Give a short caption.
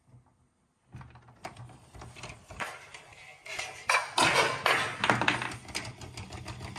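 Small plastic toy shopping trolley clattering down a twisted plastic spiral ramp.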